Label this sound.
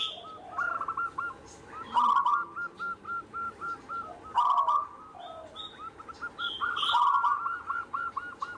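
zebra dove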